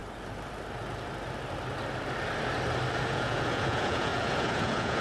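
Passenger train hauled by an electric locomotive running into a station, its rumble growing steadily louder as it approaches.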